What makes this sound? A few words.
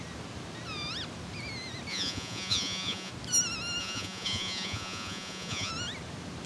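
puppy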